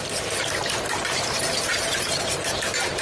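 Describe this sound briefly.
Fish asam pedas gravy simmering in a wok over a gas burner, as a ladle dips in and pours it back: a steady rush of liquid with many small pops.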